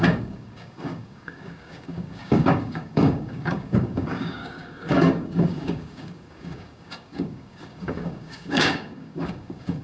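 Irregular clunks, knocks and clicks of metal parts being handled and worked loose, as the cowl vent handle and pivot bolt of a 1948 Ford F1 are taken apart. The loudest knocks come about five and eight and a half seconds in, with some faint rubbing between them.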